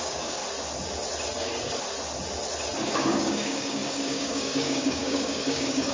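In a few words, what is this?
running water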